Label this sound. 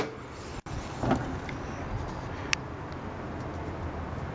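hood latch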